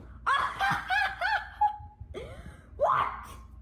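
A person laughing, a quick run of short bursts that rise and fall in pitch, then another loud outburst about three seconds in.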